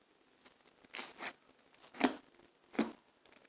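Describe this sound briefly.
Fingers poking and squeezing a tub of fluffy cloud-style slime made with bath gel, glue and borax.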